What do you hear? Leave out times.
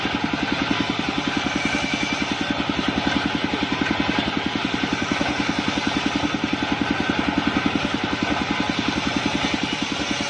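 Small engine of a portable circular sawmill running steadily while its large circular blade rips a long sengon board lengthwise, the cutting noise over the engine's hum.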